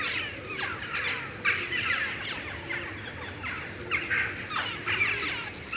Soundscapes > Urban
jackdaws swift sumer evening at Rostrenen 1
Jackdaws, swifts, sparows pigeons and other birds at the evening in Rostrenen. Birds are flying aroud in a large place. Some cars and other anthropic sounds.
field-recording, birds, village, ker-breizh, Britany, evening, swift, city, Rostrenen, France, jackdaw, jackdaws, summer, Breizh, ambiance